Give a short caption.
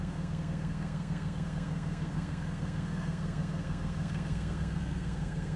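A truck engine idling steadily.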